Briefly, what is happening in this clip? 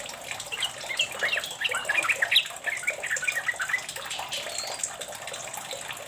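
Yellow-vented bulbul (trucuk) singing long runs of rapid, chattering chirps.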